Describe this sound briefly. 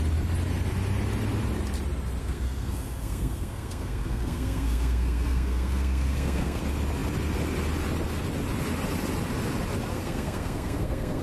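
Diesel dump truck passing close by with a heavy engine rumble.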